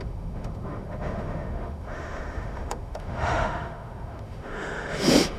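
A rider breathing hard into a helmet-mounted microphone: two breathy exhalations, the second, about five seconds in, louder than the first, over a low steady rumble.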